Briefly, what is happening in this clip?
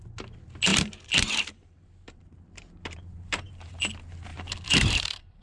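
Impact wrench fired in about six short bursts, breaking bolts loose, with sharp metal clinks of sockets and tools in between.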